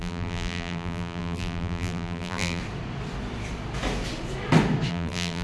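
Grass broom sweeping a concrete floor in short, scattered strokes, with one sharp knock about four and a half seconds in.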